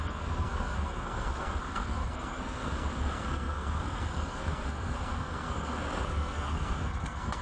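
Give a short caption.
Sodi RT8 rental kart's engine running hard at racing speed, heard from a camera mounted on the kart, its pitch rising and falling as the kart brakes and accelerates through the corners, over a heavy low rumble.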